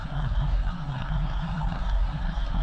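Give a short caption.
Cessna 177RG Cardinal's four-cylinder Lycoming IO-360 engine and propeller running steadily at low taxi power, heard loud inside the cabin.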